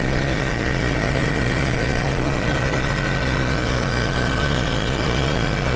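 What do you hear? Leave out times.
ATV engine running steadily under way.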